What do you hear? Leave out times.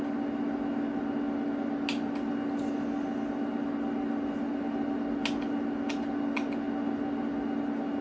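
Steady hum of a rack of running HP bench test instruments, with about six sharp clicks of front-panel keys being pressed.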